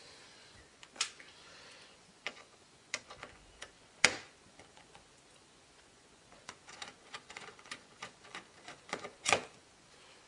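Irregular clicks and taps of a screwdriver working on a laptop's display hinge screws and plastic housing. A sharp knock comes about three and a half seconds in, then a quicker run of small clicks ends in another knock near the end.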